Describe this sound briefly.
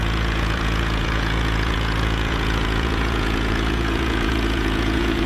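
Fiat 615DT tractor's diesel engine running steadily under load while pulling a three-furrow plough.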